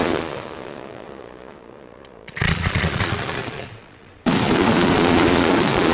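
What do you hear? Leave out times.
Fireworks display.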